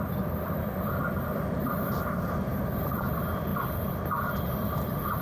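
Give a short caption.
A train approaching from a distance: a low rumble that slowly grows louder, with a higher-pitched tone coming and going above it.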